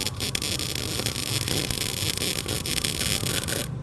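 Tenya Smart MIG 265 MIG welding arc at 135 A and 18 V, crackling steadily as a bead is run on thin box-section steel. It breaks off briefly a couple of times in the first second and stops near the end.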